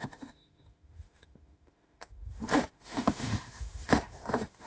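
Cardboard box being opened by hand: scraping and tearing of cardboard, with soft scrapes at first and then a run of sharper rips and scrapes from about two seconds in.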